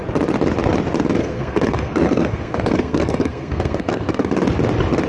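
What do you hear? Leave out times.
Fireworks display: a rapid, unbroken barrage of bangs and crackling from bursting aerial fireworks.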